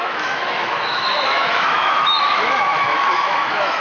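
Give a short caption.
Indoor volleyball rally sounds echoing in a large hall: the ball being struck and bounced on the court, short sneaker squeaks on the floor, and a steady babble of voices from players and spectators.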